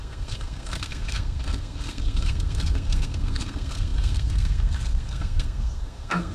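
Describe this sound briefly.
Diluted vinegar pouring and glugging from a plastic gallon jug into a tractor radiator's filler neck, with many small ticks and splashes and a steady low rumble underneath.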